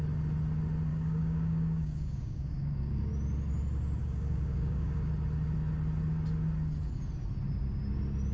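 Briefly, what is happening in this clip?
Semi truck's diesel engine accelerating up through the gears, heard from inside the cab. The engine note and a high whine climb together in each gear and drop at each upshift, about six shifts, each gear held longer than the one before.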